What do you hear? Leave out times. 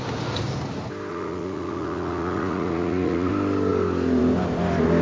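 Road vehicle engine running and revving.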